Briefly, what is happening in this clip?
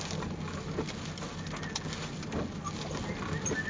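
Thunderstorm winds of about 50 to 55 mph buffeting a truck, heard from inside the cab as a steady low rumble and hum, with scattered light ticks of wind-blown dirt and raindrops on the windshield.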